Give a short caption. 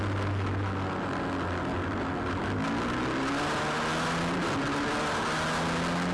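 Pit bike's small single-cylinder engine running hard through corners, with wind rush on the onboard microphone.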